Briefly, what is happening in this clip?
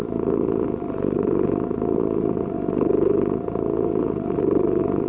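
Domestic cat purring steadily.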